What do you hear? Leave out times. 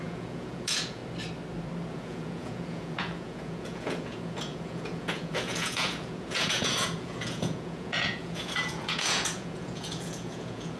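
Metal parts of a take-down bow saw, its square aluminium tube frame and steel blade, clinking and knocking as it is taken apart and packed away: scattered clusters of sharp clicks with short gaps between.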